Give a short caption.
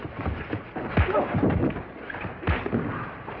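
Staged fistfight: an irregular run of punch and body-fall thuds and knocks, with men's voices shouting and grunting.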